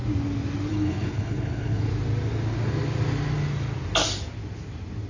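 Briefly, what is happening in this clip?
Electric hair clipper buzzing steadily during a haircut.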